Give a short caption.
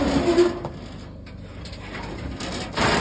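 A pickup's diesel engine runs with a steady low drone under load while it drags a loaded car-hauler trailer over rock.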